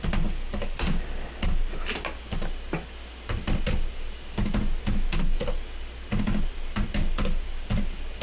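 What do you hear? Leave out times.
Computer keyboard being typed on in irregular spurts of keystrokes and clicks, with pauses between.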